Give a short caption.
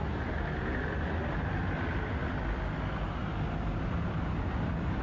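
Street traffic: cars passing close by while a tram approaches along the street, a steady low rumble with faint whines that rise and fall.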